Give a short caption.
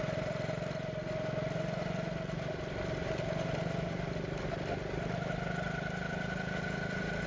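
Quarter midget race car's small single-cylinder engine running hard at racing speed, heard from the driver's seat.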